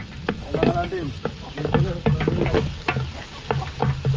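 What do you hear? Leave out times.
A spoon stirring chicken as it fries in a pot, with sizzling and repeated clicks and scrapes against the pot. The chicken is catching on the bottom of the pot.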